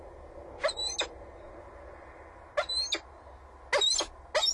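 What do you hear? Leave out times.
Peregrine falcon calling.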